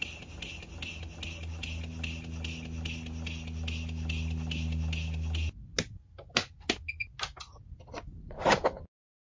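PM Research model steam engine running, its exhaust chuffing evenly about four times a second over a low steady hum. It cuts off abruptly about five and a half seconds in, and a few sharp clicks and knocks follow.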